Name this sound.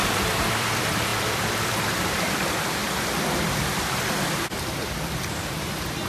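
ambience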